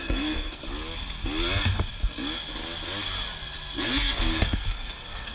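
Two-stroke single-cylinder dirt bike engine (KTM 250 XC TPI) revving up and dropping back in short, repeated bursts of throttle, with a few sharp knocks as the bike crosses rough ground.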